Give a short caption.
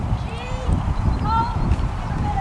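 A trotting pony's muffled hoofbeats on a sand arena, under wind rumbling on the microphone.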